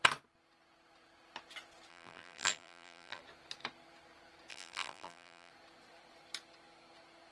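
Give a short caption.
Scattered sharp clicks and snaps of small-parts work on a circuit board: cutters snipping off excess component leads, and parts tapped and set down on the mat. A faint steady hum sits underneath.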